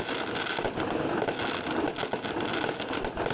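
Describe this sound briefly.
Fireworks display.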